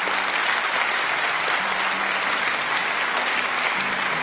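Live concert audience applauding, a dense steady clapping.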